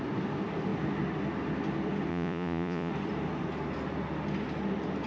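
Coaches of a departing passenger express (Pakistan Railways 6DN Green Line) rolling past close by: a steady, loud noise of wheels running on the rails.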